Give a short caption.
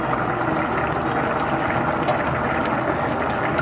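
Vegetable stock and rice simmering in a wide stainless steel paella pan, a steady bubbling hiss.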